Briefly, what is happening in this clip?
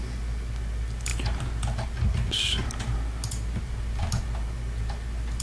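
Irregular clicks from a computer keyboard and mouse as a 3D model is edited, over a steady low hum.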